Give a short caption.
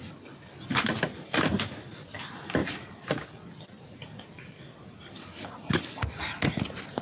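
Irregular clicks, taps and knocks close to the microphone, coming in small clusters with quiet gaps between.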